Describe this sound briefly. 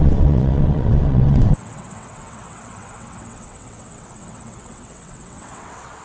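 Car driving, a steady low engine and road rumble heard from inside the cabin.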